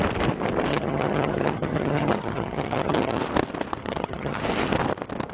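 Wind buffeting the camera microphone: a loud, gusty rush with no clear tone, dipping briefly about five seconds in.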